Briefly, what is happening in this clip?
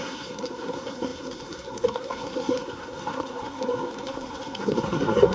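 Underwater noise from a scuba dive, heard through the camera's housing: a steady rush of water and bubbles from the diver's breathing.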